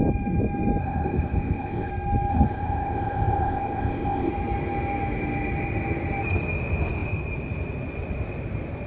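PKP Intercity ED160 (Stadler FLIRT) electric multiple unit rolling past, its wheels rumbling on the rails under the steady high whine of its electric traction drive. One whine tone cuts off about six and a half seconds in, and a higher one steps up.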